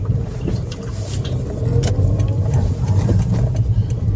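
Toyota Vios on the move, its engine and road noise heard from inside the cabin as a steady low hum, rising in pitch and getting louder about two seconds in.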